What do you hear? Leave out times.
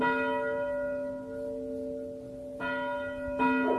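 A simulation of church bells: several bells ringing together.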